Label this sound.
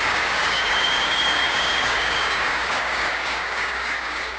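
audience applause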